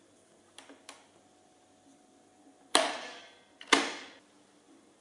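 Hard objects handled at a Nescafé Dolce Gusto capsule coffee machine: a few light clicks, then two loud, sharp knocks about a second apart.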